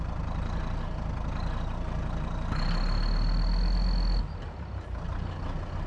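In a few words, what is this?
tractor engine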